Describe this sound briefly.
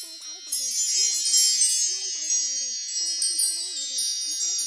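Wind chimes tinkling continuously in a looped track.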